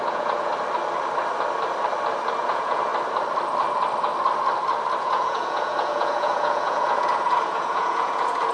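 Bridgeport vertical milling machine running, its end mill roughing a locomotive cradle casting under hand feed: a steady cutting noise with a thin squeal that grows louder through the middle of the cut as the end mill takes more material.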